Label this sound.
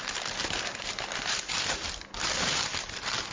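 paper bag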